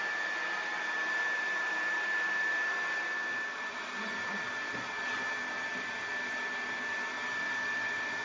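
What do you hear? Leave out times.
Handheld hair dryer running steadily at close range, drying fresh plaster on a wall: a rush of air with a steady high whine running through it.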